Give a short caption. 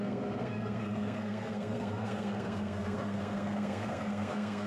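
Kyotei racing boats' two-stroke outboard motors running flat out as they race, several engines blending into one steady drone.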